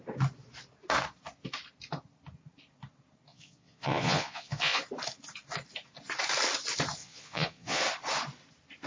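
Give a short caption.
A sealed box of hockey trading cards and its foil packs being opened by hand: irregular tearing, crinkling and rustling of wrapper and pack foil as the packs are pulled out and ripped open.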